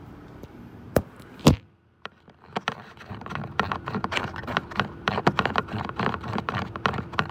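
Handling noise: two sharp knocks, then after a brief dropout a run of rapid, irregular clicks and taps over a faint steady hum.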